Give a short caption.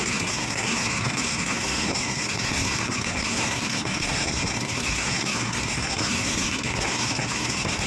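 Twin Keith Black V8 engines of a modified pulling tractor idling, loud and steady, with an uneven run of frequent pops.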